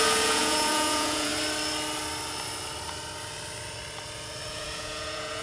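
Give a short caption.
Radio-controlled scale AS350 helicopter's motor and rotors whining steadily in flight. The sound fades as it flies off.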